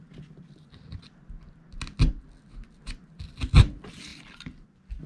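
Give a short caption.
Handling noises as hands stretch and press a bass skin over a foam fish body on newspaper: scattered rustling and scraping.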